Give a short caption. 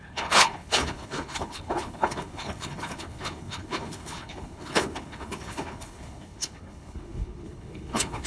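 Scattered clicks and knocks of sheet-metal gas grill parts being handled and fitted during assembly, over a low rumble.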